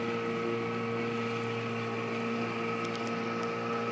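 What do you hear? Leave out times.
A boat's motor running at a steady, unchanging pitch while the boat moves through floodwater.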